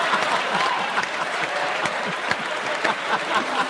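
A large theatre audience applauding steadily after singing along. The tail of the crowd's sung notes fades out in the first second.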